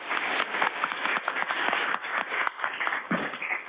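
Audience applauding: many people clapping at once in a steady patter of hand claps. It is heard over a video-call link that cuts off the high end, so the claps sound thin.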